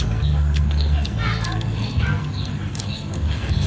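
Short clicks and crackles of crisp grilled quail being broken apart by hand, over a low steady rumble, with a few high chirping calls in the background around the middle.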